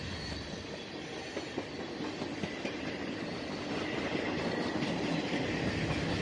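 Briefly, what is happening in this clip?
Freight train cars (tank cars and covered hoppers) rolling past close by, wheels rumbling steadily on the rails.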